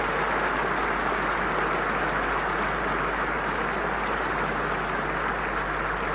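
A large audience in a big hall applauding: dense, even clapping that builds in at the start and eases off slightly toward the end, over a steady low hum in the old recording.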